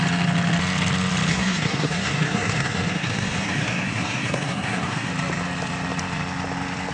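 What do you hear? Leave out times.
Small piston engine of a home-built ultralight airplane running as it taxis, a steady propeller drone that slowly fades as the plane moves away.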